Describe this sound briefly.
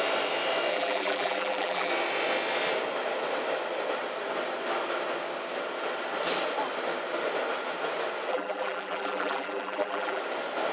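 Bavelloni CR 1111 straight-line glass edging machine running, its grinding head working the edge of a glass sheet carried between pad conveyor tracks: a loud, steady motor whine and grinding hiss with several held tones.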